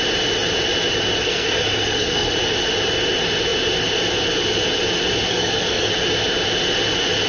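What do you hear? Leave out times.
Both turbofan engines of a Boeing 777-200ER running steadily on the ground during an engine run-up. The loud, even jet rush holds at a constant setting, with a steady high-pitched whine running through it.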